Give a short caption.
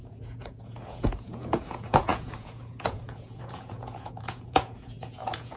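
Cardboard product box being handled and opened by hand: irregular small clicks, taps and scrapes of cardboard, over a faint steady low hum.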